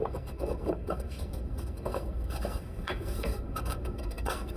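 Gloved hand rubbing and scraping on the DEF pump filter cap and housing of an Isuzu NPR HD as the cap is fitted back on, with scattered light clicks and one sharp click about three seconds in.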